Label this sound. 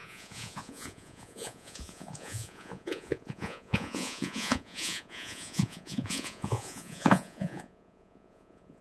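cardboard box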